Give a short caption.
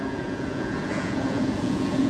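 MEMU electric local train running through a station.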